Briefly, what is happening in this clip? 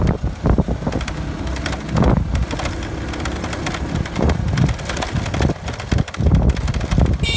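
Motorcycle engine running as it is ridden slowly over a rough, rocky dirt track.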